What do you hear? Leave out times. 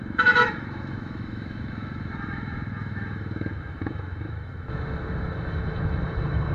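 TVS Apache RTR 180 motorcycle underway, its single-cylinder engine running under steady road and wind noise.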